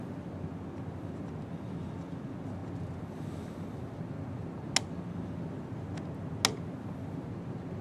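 Steady low background room noise, with two sharp clicks about five and almost six and a half seconds in.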